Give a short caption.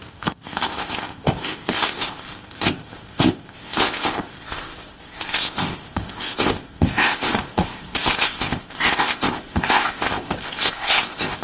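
Hands poking, folding and stretching a thick coffee-brown slime.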